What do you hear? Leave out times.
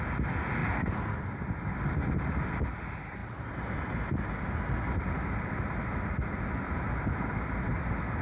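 Steady road and wind noise inside a moving car: tyres and air rushing, with a few small knocks and ticks.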